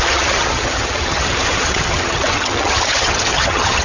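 Small ocean waves washing up and foaming on the sand in shallow surf, with wind rumbling on the microphone.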